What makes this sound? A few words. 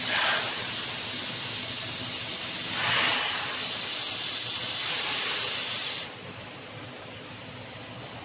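laser welder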